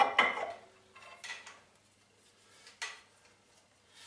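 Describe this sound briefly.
Steel dividing-head mounting plate being handled and fitted against a milling machine's vertical table. It gives a string of irregular metal clanks, knocks and scrapes as it is seated.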